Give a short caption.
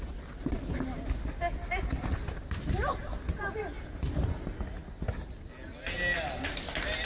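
A football being kicked during play, a string of sharp thuds, about eight in all.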